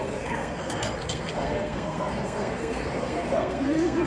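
Busy restaurant room sound: a murmur of diners' chatter with light clinks of china and cutlery, a few sharp clinks about a second in.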